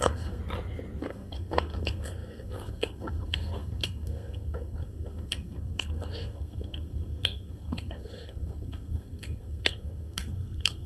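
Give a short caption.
Close-up eating sounds of a person chewing fish curry and rice: wet mouth clicks and smacks, scattered through, over a steady low hum.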